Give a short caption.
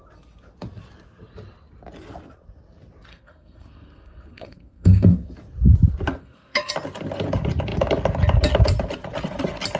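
Scattered taps and clicks of a powder tub and a stainless steel bowl being handled.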